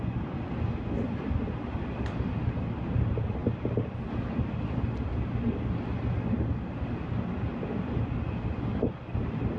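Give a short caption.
Local electric train running along the line, heard from inside the passenger car: a steady rumble of wheels on rails, with scattered sharp clacks over the rail joints.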